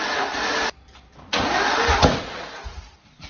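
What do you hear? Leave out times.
A C6 Corvette Z06's 7.0-litre LS7 V8 runs roughly on only about three cylinders.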